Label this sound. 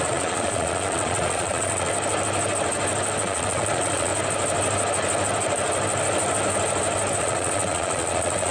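milling machine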